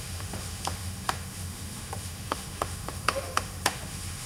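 A scattering of short, sharp clicks and taps, about a dozen, over a steady low hum.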